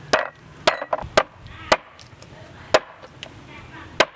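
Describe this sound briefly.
Large knife chopping raw chicken into pieces on a wooden cutting board: about ten sharp, irregular knocks of the blade striking the board.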